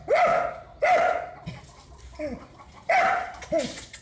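Dog barking in short, sharp barks about a second apart: about five, with two fainter ones among them, at an animal cornered under a shrub.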